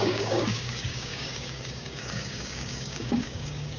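Steady sizzle of water and steam on a hot Blackstone flat-top griddle as the stainless-steel dome lid is lifted off steaming green beans. A single knock comes a little over three seconds in.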